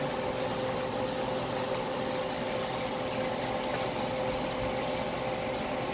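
Thick Hamburger Helper sauce bubbling in a frying pan over a lit gas burner while a metal spoon stirs it. The noise is steady, with a faint steady hum underneath.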